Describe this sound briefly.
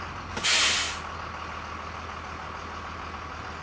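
School bus engine idling with a steady low hum.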